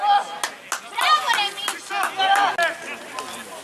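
Excited shouting at a football match during play around the goal, with about seven sharp cracks among the shouts over the first three seconds; it settles down near the end.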